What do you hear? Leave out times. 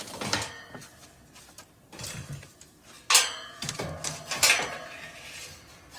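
Sheet-metal access panel of a gas furnace unit being handled and pulled off: a faint low hum and a few small clicks.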